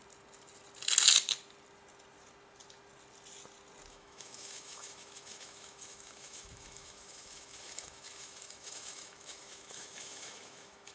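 Bubble-wrap packaging being unwrapped by hand, with one brief loud rip about a second in, then a soft steady crinkling of the plastic.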